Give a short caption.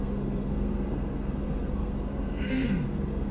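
Steady engine and tyre noise inside a car driving on a wet road.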